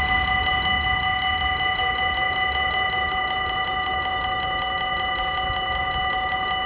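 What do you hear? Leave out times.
Warning bells of a Dutch automatic half-barrier level crossing ringing rapidly and steadily while the barriers are down.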